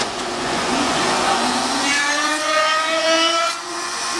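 Table-mounted wood router switched on, its motor spinning up with a rising whine and then running at a steady high speed.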